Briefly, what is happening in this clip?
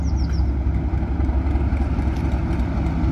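Class 37 diesel locomotive D6948's English Electric V12 engine running at low power as the locomotive moves slowly past, growing steadily louder as it draws near.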